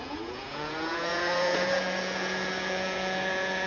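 A handheld cyclone vacuum cleaner switched on: its motor whines up in pitch over about a second and a half, then runs steadily.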